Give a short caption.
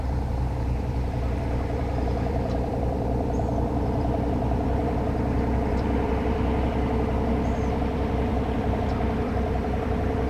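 A steady engine drone with a deep hum and overtones, slowly growing louder.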